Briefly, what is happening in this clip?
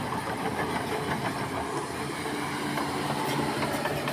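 Heavy diesel earthmoving machinery running steadily.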